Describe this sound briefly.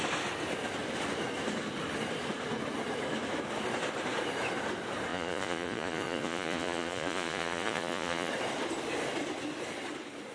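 Intermodal freight train wagons rolling past, a steady loud noise of wheels on rails.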